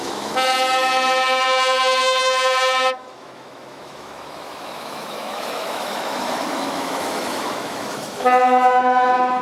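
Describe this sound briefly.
Heavy trucks' diesel engines running as they pull past one after another, punctuated by truck air horns.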